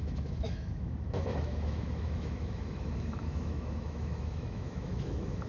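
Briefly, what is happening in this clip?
Passenger train carriage running along the line, heard from inside: a steady low rumble with noisy hiss and a few faint clicks.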